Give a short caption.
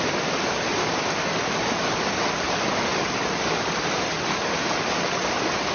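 Beaver pond water rushing steadily through a gap in the beaver dam and pouring into a churning, foaming pool below: the flooded pond draining.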